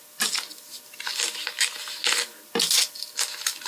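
Paper card and packaging being handled and put back into a package: light rustling with a few scattered soft taps and clicks, the loudest a little before three seconds in.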